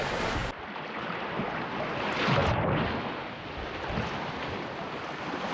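Small sea waves washing onto the shore, the surf surging about halfway through and again near the end, with wind on the microphone.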